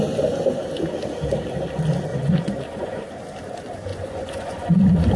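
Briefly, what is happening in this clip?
Scuba regulator breathing underwater.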